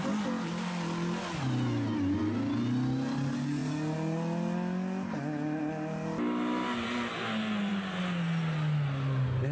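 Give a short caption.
Renault Clio Cup race car's four-cylinder engine driven hard, its revs climbing and dropping again and again through gear changes and lifts for corners. It is heard in four separate passes, each breaking off abruptly.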